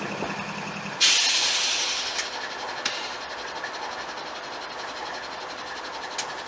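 Norfolk Southern diesel freight locomotive passing slowly, engine running and wheels rumbling on the rails. A loud burst of air hiss starts suddenly about one and a half seconds in and lasts about a second, and there are two sharp clanks later on.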